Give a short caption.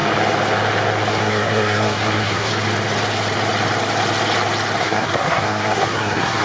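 Eurocopter AS532 Cougar military helicopter running at close range: steady rotor noise with a thin, high turbine whine above it from its twin turboshaft engines, at low hover, on lift-off and flying past.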